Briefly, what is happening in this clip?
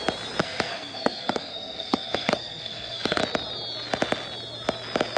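Fireworks display: a dense, irregular run of sharp bangs and crackles from bursting shells. A high whistling tone falls in pitch again and again under the bangs.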